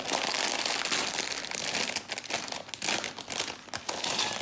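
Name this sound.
crinkling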